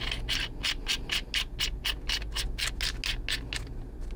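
Metal threads scraping as a threaded part is spun by hand onto the mandrel of a Doyle rivet nut setter, in short, even strokes about four or five times a second.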